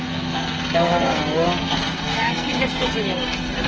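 Diesel engines of a JCB 3DX backhoe loader and a Sonalika tractor running steadily, with voices talking over the engine noise about a second in and again more faintly later.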